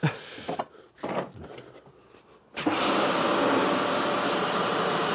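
Electric pressure washer starting up about two and a half seconds in and running steadily, its jet spraying onto a plastic wheel arch liner.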